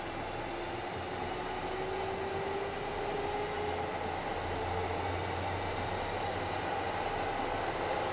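Kintetsu 1010 series electric train running, heard from inside the car: a steady rumble of running noise with a motor whine that climbs slowly in pitch as the train gathers speed.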